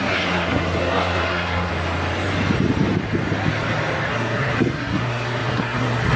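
Custom Coasters International wooden roller coaster train rumbling along its track, a continuous rumble with a steady low hum underneath.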